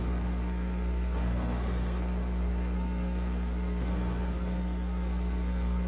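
Steady electrical mains hum with a stack of overtones over a faint hiss, carried on an audio feed with no programme sound.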